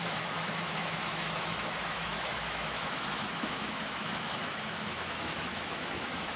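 H0-scale model freight train running past on the layout track: rolling wheel noise with a steady low hum.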